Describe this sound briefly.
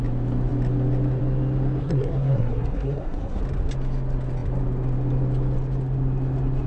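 Nissan Skyline GT-R's RB26 twin-turbo straight-six heard from inside the cabin, pulling steadily under part throttle, its exhaust note quietened by an inner silencer and carrying forward from the rear of the car.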